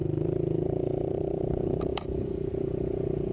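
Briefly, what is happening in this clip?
Small 65cc two-stroke dirt bike engine running hard on a trail ride, its note shifting up and down with the throttle.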